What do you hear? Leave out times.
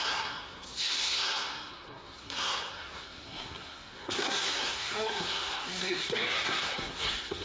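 A lifter breathing hard during heavy incline dumbbell presses with 40 kg dumbbells.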